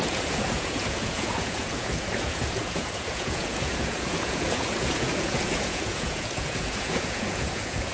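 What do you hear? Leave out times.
Sea water washing against a rocky shore, a steady rushing that swells and eases, with wind on the microphone.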